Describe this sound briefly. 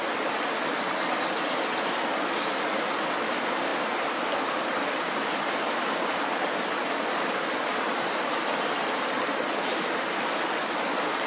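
Mountain stream rushing and splashing over rocks in a small cascade, a steady, unbroken sound.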